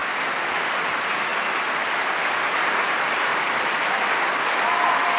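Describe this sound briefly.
A large audience applauding steadily.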